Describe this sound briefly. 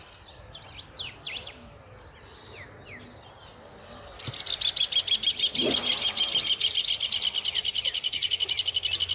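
Wild birds chirping and calling, scattered short high notes.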